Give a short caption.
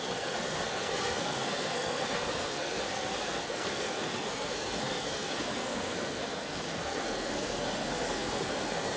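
Atlantic Ocean surf: a steady rushing wash of waves that swells gently a few times.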